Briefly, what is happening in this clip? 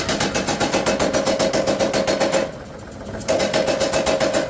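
A blacksmith's self-contained pneumatic power hammer running at idle with a steady mechanical chugging.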